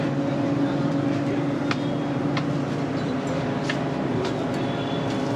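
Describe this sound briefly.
Busy griddle-kitchen din: a steady mechanical hum with a constant sizzle from parathas frying on a large flat tawa, broken now and then by sharp metallic clinks of tongs and a spatula against the griddle.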